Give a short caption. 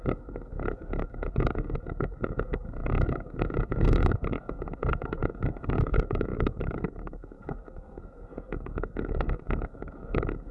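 A bicycle rolling along with steady road and wind noise and a few hard jolts.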